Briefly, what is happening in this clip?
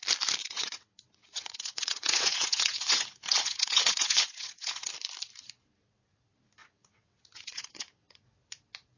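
Pink plastic foil accessory bag from a toy blind box being torn open and crinkled by hand.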